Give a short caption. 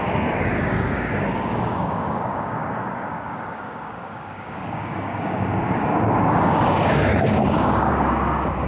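Road vehicles driving past one after another, tyre and engine noise swelling and fading as each goes by.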